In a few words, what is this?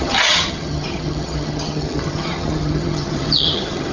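air fryer parts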